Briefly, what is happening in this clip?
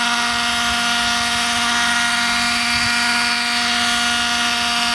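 Radio-controlled model helicopter's small two-stroke glow engine and rotors running at a steady high pitch in hover.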